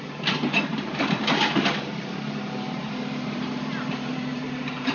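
Hydraulic excavator's diesel engine running steadily as it digs out a coconut tree root, with a few short sharp noises in the first two seconds and again about five seconds in.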